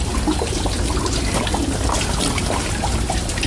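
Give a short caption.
Water trickling and splashing off a water wheel.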